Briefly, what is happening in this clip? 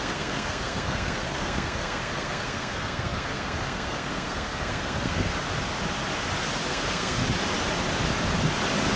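Heavy rain and strong wind of a severe thunderstorm.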